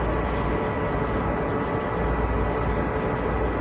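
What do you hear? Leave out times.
Goldshell CK Lite crypto miner's cooling fans running steadily at settled speed, heard from a few steps back: a faint, even whir with a few thin steady tones, barely above room quiet.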